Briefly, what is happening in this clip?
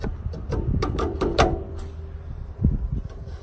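Fin comb dragged through the bent aluminium condenser coil fins of a Coleman Mach RV rooftop air conditioner, a rough rasping scrape in irregular strokes as the teeth comb out hail dents.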